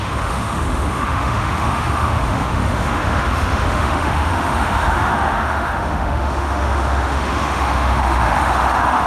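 Road vehicles, a van and a car, driving across a level crossing: steady tyre and engine noise that swells twice as they pass.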